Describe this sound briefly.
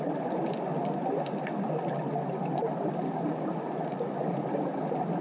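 Steady, muffled underwater ambience, a dense grainy hiss.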